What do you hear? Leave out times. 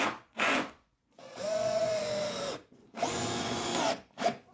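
Cordless drill-driver running in a series of short bursts, about eight of them, as screws are driven up into the underside of the workbench top. Each run winds down in pitch as it stops.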